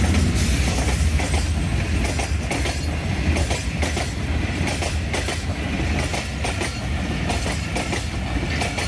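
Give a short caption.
Diesel-hauled passenger train passing close by on the adjacent track, over a deep steady engine drone.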